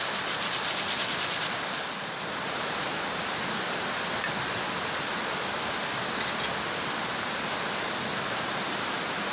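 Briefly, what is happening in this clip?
Steady rush of flowing water from a nearby stream.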